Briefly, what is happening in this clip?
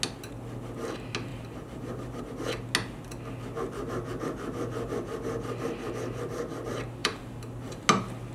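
Hand needle file scraping a small metal pendant setting braced against a wooden bench pin, with sharp clicks and taps now and then, over a faint steady hum.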